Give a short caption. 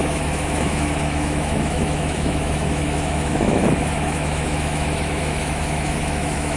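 Steady low drone of a car ferry's diesel engines, heard on the open upper deck.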